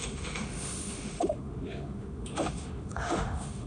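Four short, light knocks and clicks spread over a few seconds, with a brief scrape among them: small objects being handled and set down.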